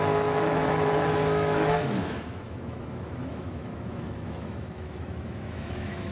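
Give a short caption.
Willys coupe drag car's engine held at high revs through a burnout.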